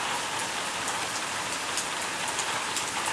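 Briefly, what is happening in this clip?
Rain falling steadily.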